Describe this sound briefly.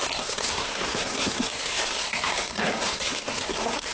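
Plastic instant-noodle packets crinkling and rustling as several hands tear them open and tip out the dry noodle blocks, a steady stream of small crackles.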